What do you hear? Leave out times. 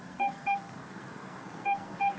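Automated teller machine beeping by itself: short, identical high beeps in irregular singles, pairs and triples, like Morse code.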